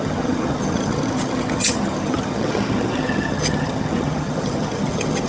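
Japanese kitchen knife cutting notches into a small piece of raw carrot held in the hand: one crisp, sharp cut about one and a half seconds in, with fainter clicks of the blade near four seconds and near the end, over a steady low background hum.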